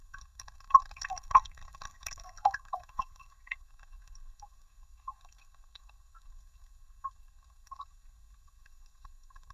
Rokiškis, Lithuania. under little bridge
Snowy day. Wet melting snow falls down from the bridge. Hydrophone recording.